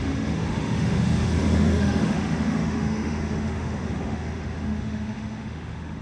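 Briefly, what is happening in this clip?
Diesel trains at a station platform.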